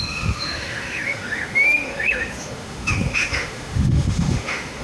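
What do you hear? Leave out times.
Songbirds chirping and whistling in short rising and falling calls.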